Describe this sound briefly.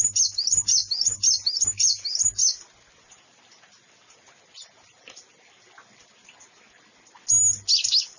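Caged cinereous tit (glatik wingko) singing in three runs of rapid, high-pitched chattering notes.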